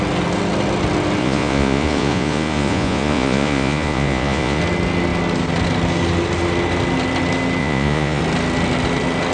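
Wright Stander ZK stand-on mower running at mowing speed with its blades engaged, cutting grass: a steady engine drone with a thin, steady high whine above it.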